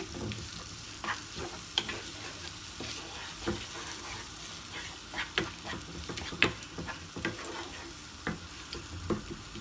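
A wooden spatula scrapes and knocks irregularly in a small frying pan as eggs scramble with fried onions, over a steady sizzle of frying in oil. A sharper knock comes about six and a half seconds in.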